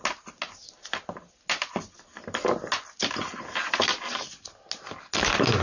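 Black vinyl electrical tape being pulled off the roll and wound around a wire crimp connector, with scattered short crackling peels and handling rustles and a brief louder noise near the end.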